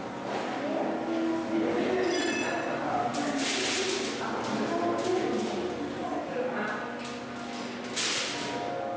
At the Leuven Refugehof inside a small Pavillion - the sound of a sound installation by Rie Nakajima entitled "touching here and hearing it" - part of the sound art festival Hear/ Here in Leuven (B). The sound of small motor driven objecs and visitors.
international sound scapes & art sounds collecion
Vlaams-Brabant, Vlaanderen, België / Belgique / Belgien, 23 April, 16:20